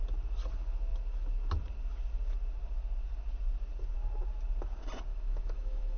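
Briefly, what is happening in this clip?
Steady low rumble inside a Jaguar car's cabin.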